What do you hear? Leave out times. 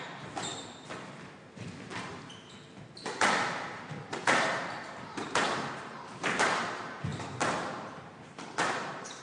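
Squash ball being hit back and forth in a long rally.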